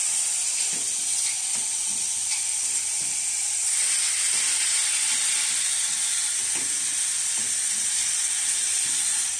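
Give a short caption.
Automatic wire-hook welding machine running.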